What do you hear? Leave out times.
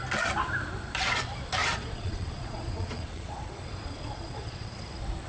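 Hand work on a cement-brick wall.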